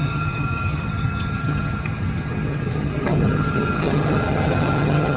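Korail electric multiple-unit subway train running through a tunnel: a steady low rumble with a thin, steady high-pitched whine over it. The rumble gets louder about three seconds in, with two sharp clacks about a second apart.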